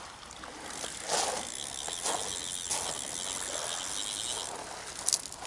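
Sea surf washing on a shingle or sand beach, a continuous noisy wash that swells briefly about a second in and again near the end.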